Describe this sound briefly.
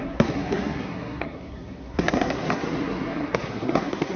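Aerial fireworks volley: shells launching and bursting overhead, a continuous dense crackle broken by many sharp bangs.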